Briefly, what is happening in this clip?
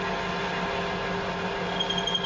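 Metal lathe running while a small piston is machined.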